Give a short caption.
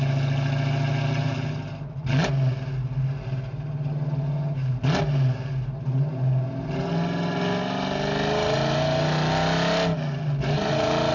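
Exhaust of a 1965 Ford Mustang's mildly built 289 V8, breathing through full-length headers, an X-pipe and Black Widow Venom 250 mufflers, pulling through the gears. The engine note rises under acceleration and falls back again several times.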